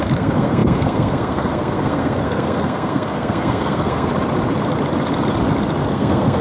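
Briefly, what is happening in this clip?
Steady rumble of rough surf and wind on the microphone, mixed with the running engines of outrigger fishing boats.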